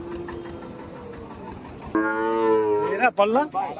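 A cow moos once, starting suddenly about two seconds in: a loud, steady, held call of nearly a second, followed by a man's voice.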